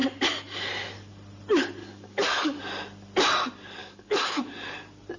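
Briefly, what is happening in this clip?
A man's coughing fit.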